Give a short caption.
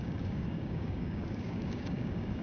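Steady low rushing noise inside a jet airliner cabin in flight, from the engines and airflow.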